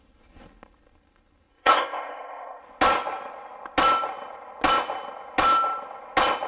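Six pistol shots from a Glock 42 (.380 ACP). The first comes about one and a half seconds in and the rest follow a little under a second apart. Each shot is followed by a metallic ring from the steel plate targets being hit.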